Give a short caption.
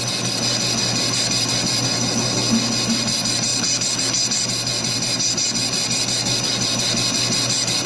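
Metal lathe running while a carbide tool cuts a hardened steel shaft, a steady cutting noise with a high whine and a low hum.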